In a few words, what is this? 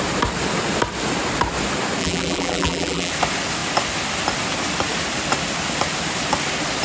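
hatchet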